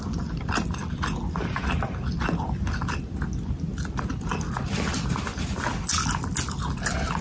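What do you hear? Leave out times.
Close-miked eating: chewing and biting with many short crunchy clicks and wet mouth sounds.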